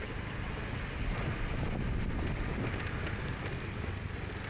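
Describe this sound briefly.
Street traffic.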